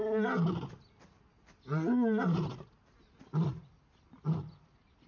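Lioness roaring: two long moaning roars, then a run of short grunts about one a second as the roaring bout winds down.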